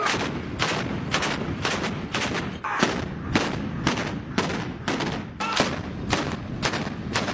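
A battery of towed, clip-fed anti-aircraft autocannons firing, sharp shots following one another about two to three a second from several guns.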